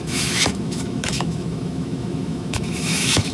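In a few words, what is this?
trading cards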